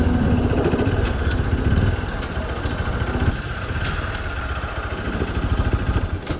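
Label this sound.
motorcycle engine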